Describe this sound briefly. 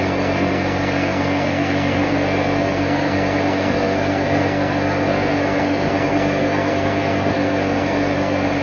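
Motorcycle engine running steadily at riding speed, a constant even hum with road and wind noise.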